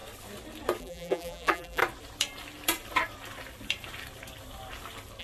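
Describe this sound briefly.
Wooden spatula knocking and scraping against a steel kadai as paneer cubes are pushed in and stirred through simmering chana masala, over a steady low sizzle.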